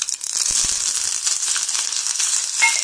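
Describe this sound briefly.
Hot oil sizzling and crackling in a small steel pot as curry leaves go into a tempering of popping mustard and cumin seeds.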